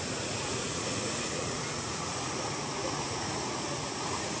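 A tall jet of water gushing out of the ground and falling back as spray and splash, making a steady rushing noise that does not let up.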